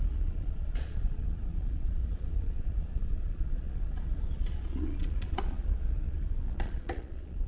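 A steady low rumble with a scattered handful of short sharp clicks and knocks; two clicks close together near the end come as a hand takes hold of a metal lever door handle.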